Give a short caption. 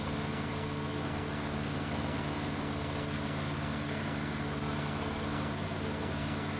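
Ultralight aircraft's engine and propeller running steadily, heard from inside the cockpit, with a few small shifts in pitch and level.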